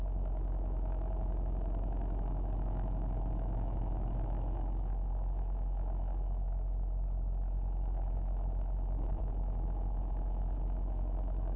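Steady low engine and road drone of a moving vehicle, heard from inside its cab.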